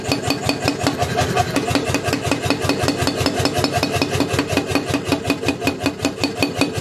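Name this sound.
power hammer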